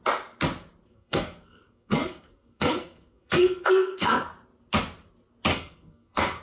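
Hand claps and finger snaps beating out rhythm patterns built on 'tita, tita, ta', sharp single strokes at about two half a second in uneven groups.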